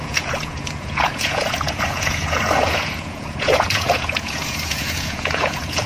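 Bare feet squelching and splashing through shallow muddy water, a string of irregular steps over a steady low rumble.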